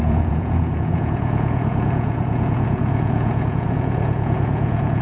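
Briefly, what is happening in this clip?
Farm Pro 2420 compact tractor's diesel engine running near idle.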